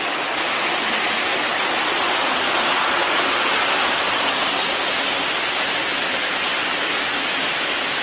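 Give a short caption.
Waterfall and the water pouring over the rock below it: a steady rush of falling water.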